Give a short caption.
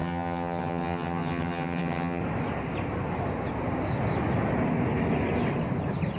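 Red junglefowl rooster calling.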